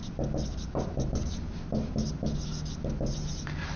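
Marker pen writing on a whiteboard: a faint string of short, separate strokes as two words are written out.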